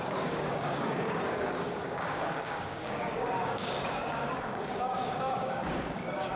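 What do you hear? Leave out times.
Celluloid-type table tennis ball clicking sharply off bats and the table in short rallies, a few separate strokes at a time, over the steady hum of many voices in a large hall.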